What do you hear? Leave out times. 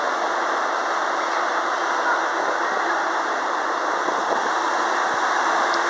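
MBTA Red Line subway train pulling into an underground station.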